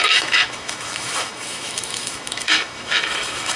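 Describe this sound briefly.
Small handling noises of a wristwatch and its nylon strap being worked with a thin metal tool: scratchy rubbing of the strap and light clicks.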